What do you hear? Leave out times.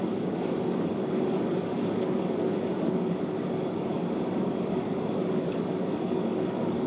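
Jet airliner's engines running at taxi power, heard inside the passenger cabin as a steady hum with one constant droning tone.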